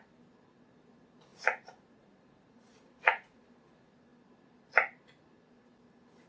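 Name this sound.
knife chopping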